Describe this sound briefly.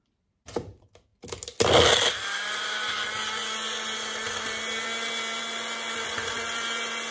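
A few short knocks.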